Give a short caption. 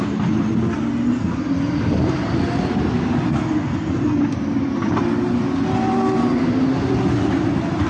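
Formula 1 car engines heard from afar, their pitch climbing again and again as they accelerate, dropping back at each gear change.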